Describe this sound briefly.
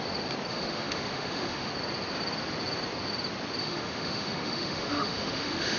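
Crickets chirring steadily in a high, even trill over a low background hiss.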